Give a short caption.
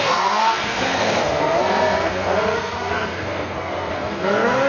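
Sportbike engine revving up and down repeatedly as a stunt rider holds a wheelie.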